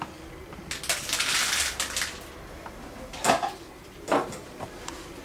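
A small plastic bottle with a flip-top cap being handled over a plastic tub of fishing pellets: a few sharp clicks and knocks, with a rustling, hissing stretch about half a second in.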